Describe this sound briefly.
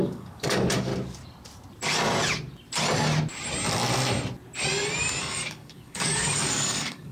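Cordless Milwaukee impact driver hammering out the bolts and screws that hold a car's rubber seals.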